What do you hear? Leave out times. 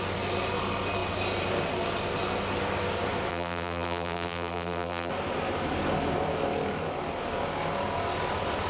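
Tree-trimming helicopter carrying a long hanging saw boom, flying overhead: a steady, loud drone of rotor and engine.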